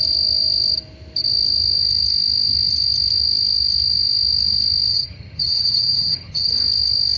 Soundscapes > Nature
Crickets at Night - Loud and isolated from noise
Crickets on the stoop at night and not much extraneous noise. The rattling sound is part of the sound of cricket wings. Zoom F3 with a pair of Clippy omnidirectional mics.
atmosphere, white-noise, soundscape, field-recording, background, background-sound, ambiance, crickets, atmospheric, ambient, country, ambience, noise, atmos, general-noise